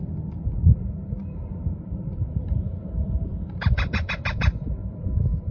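Ringneck parakeet chicks giving a quick burst of about six harsh squawks about four seconds in, over a low steady rumble.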